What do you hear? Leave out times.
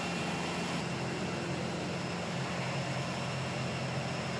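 Olive oil extraction machinery running, with centrifuges such as the vertical separator spinning: a steady low hum with a faint high tone over a constant wash of noise.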